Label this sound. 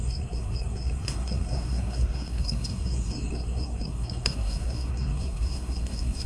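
cricket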